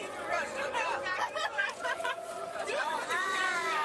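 Several people chatting, with one voice drawn out and falling in pitch near the end.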